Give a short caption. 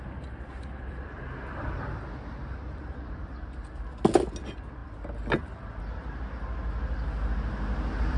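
Wooden boards and a metal carpenter's square handled on a workbench: scattered knocks and clacks as they are set down and moved.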